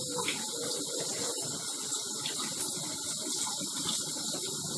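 Kitchen tap running steadily in a thin stream, splashing over hands and a shaggy ink cap mushroom being rinsed above a stainless steel sink.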